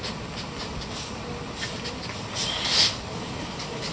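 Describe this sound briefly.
Charcoal stick scratching on drawing paper in short, irregular strokes.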